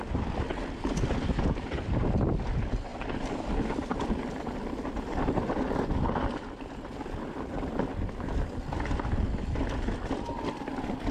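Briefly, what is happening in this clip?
Wind rushing over the microphone, with the rattle, clatter and tyre noise of a mountain bike riding down a dirt trail.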